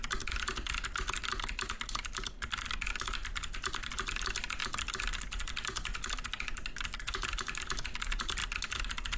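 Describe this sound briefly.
Fast, continuous typing on a mechanical keyboard: a dense, unbroken clatter of keystrokes with little bass.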